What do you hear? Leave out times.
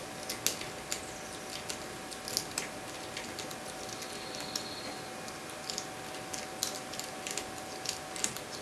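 Lock pick and tension wrench working the pins inside a Keso 2000 euro cylinder: faint, irregular small metallic clicks and ticks, a few at a time with short pauses between.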